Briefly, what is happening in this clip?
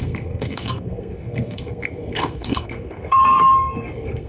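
Handling noise of a NEMA 14-50 receptacle and its stiff wires being pushed and worked into a plastic electrical box: scattered clicks, knocks and rustles.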